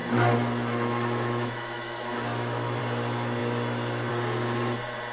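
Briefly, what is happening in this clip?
CNC router cutting aluminium sheet with a 1/8-inch carbide bit, the router at a fixed 12,000 RPM: a steady running hum and whine with cutting noise.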